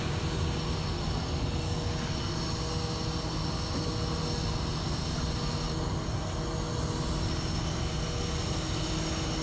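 Steady machinery drone: a low rumble with a few constant hum tones, unchanging throughout.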